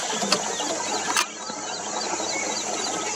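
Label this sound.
ambience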